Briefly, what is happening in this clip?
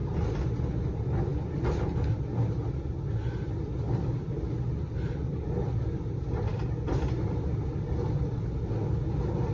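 Diesel locomotive running under way, heard from on board: a steady low engine and running rumble with a few sharp clicks from the wheels over the rails.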